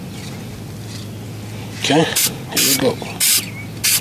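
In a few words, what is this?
spray paint can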